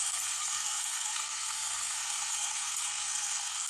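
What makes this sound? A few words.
frying food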